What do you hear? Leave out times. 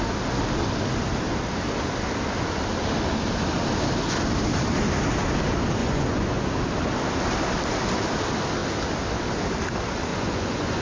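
Ocean surf breaking and washing over shoreline rocks: a steady rush.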